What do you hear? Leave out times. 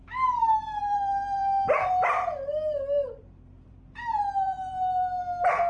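Black German Shepherd howling in a run of long howls, each starting high and sliding down, with a woman howling along beside it so that their voices at times overlap.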